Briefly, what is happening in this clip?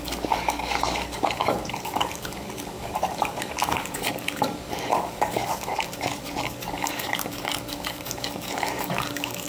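A dog eating canned dog food from a ceramic bowl: quiet, wet licking and chewing made of many small smacks and clicks.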